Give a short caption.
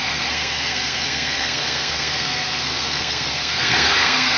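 Dodge Viper 8.3-litre V10 engine running at idle.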